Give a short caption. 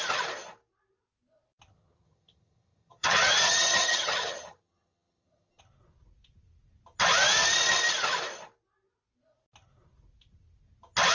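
Honda B21A1 four-cylinder engine turned over on its starter with the cylinder head off and the crankshaft cracked in half.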